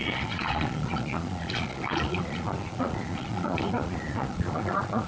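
A duck preening and dabbling in shallow muddy water: faint, irregular little splashes and nibbling clicks of the bill.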